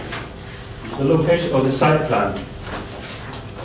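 A man speaking briefly in a room, with a couple of short knocks.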